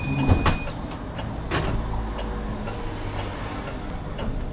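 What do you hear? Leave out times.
Inside a Zhongtong LCK6113SHEVG hybrid city bus on the move: a steady low rumble from the drivetrain and road, with sharp knocks and rattles from the cabin.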